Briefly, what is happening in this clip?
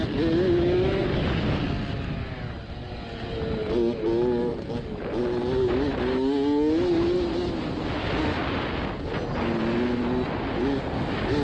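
Small youth dirt bike engine revving hard, as heard from the bike itself. Its pitch climbs and drops back several times as the rider works the throttle and gears.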